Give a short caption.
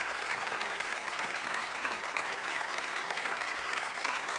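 Audience applauding. A few separate claps come first.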